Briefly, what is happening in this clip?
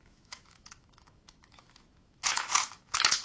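Glass marbles shot from a B-Daman toy launcher, rolling along a wooden board and clacking into LEGO brick targets and metal guide rails, in repeated bursts of clatter with short pauses between shots.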